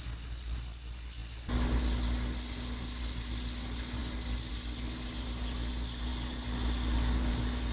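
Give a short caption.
Hot air rework station blowing with a steady hiss while the NAND flash chip is desoldered from the flash drive's circuit board.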